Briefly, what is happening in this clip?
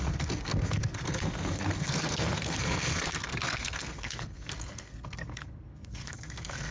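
Dry agarwood chips clattering and rustling as a hand rummages through a heap of them in a plastic tub: dense, irregular light wooden clicks in bursts with short pauses between.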